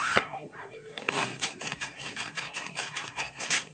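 Knife cutting through a rosca de reyes, its sugary crust crackling and crumbling in many quick, irregular crackles.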